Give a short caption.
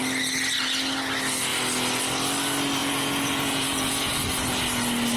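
Holden VL Commodore's engine held at high revs in a burnout, rear tyres spinning and smoking with a steady hiss.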